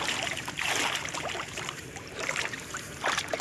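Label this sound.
water splash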